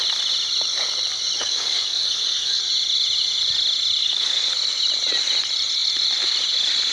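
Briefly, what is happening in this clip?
Steady high-pitched chorus of night insects with a fast pulsing trill. Over it come scattered snaps and rustles of footsteps pushing through undergrowth.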